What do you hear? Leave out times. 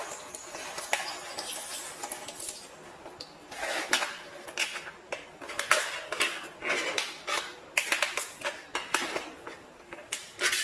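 Kitchen handling sounds as roasted pumpkin seeds are poured from a plastic bag into a glass salad bowl and the salad is tossed with a spatula: bag crinkling and a run of irregular light clicks and knocks against the glass.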